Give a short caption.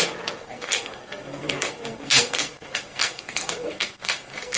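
Plastic 3x3 Rubik's cube being twisted quickly to scramble it: its layers click and clack at irregular intervals.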